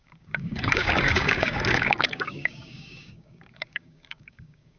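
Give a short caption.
Scuba regulator breathing underwater, heard from the diver's own camera. A faint hiss and small clicks come first.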